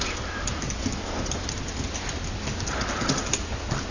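Typing on a computer keyboard: a run of key clicks at an uneven pace.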